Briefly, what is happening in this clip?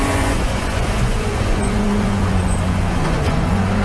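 BMW E36 straight-six race engine heard from inside the cockpit at racing speed.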